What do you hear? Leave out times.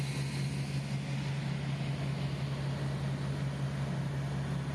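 Engine of a vehicle driving steadily along, heard from a camera on its roof: a continuous low drone.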